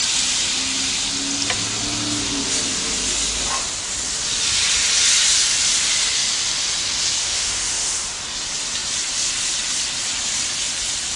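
Shrimp sizzling in a skillet on a two-burner propane camp stove, a steady frying hiss that swells about four seconds in and cuts off sharply near the end.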